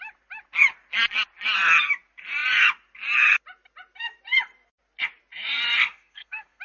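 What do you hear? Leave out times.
Chimpanzee calling.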